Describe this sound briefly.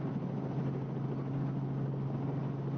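Robinson R44 Clipper II helicopter heard from inside its cabin: the six-cylinder Lycoming piston engine and rotors running with a steady, even drone at a constant pitch.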